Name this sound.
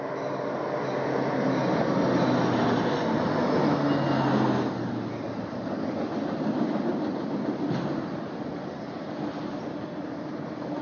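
freight train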